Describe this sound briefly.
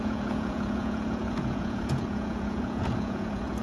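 Mack LR garbage truck's engine running steadily.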